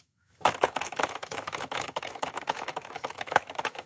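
Fast typing on a computer keyboard: many rapid, irregular keystroke clicks, starting about half a second in.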